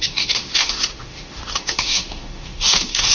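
Soft paper rustles and small clicks as the pages of a little book are leafed through, in short scattered bursts.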